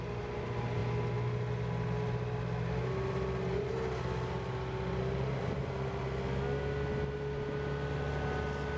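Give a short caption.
Bobcat skid-steer loader's diesel engine running steadily, heard from the operator's cab, with a pitched whine over the engine note as it drives and works.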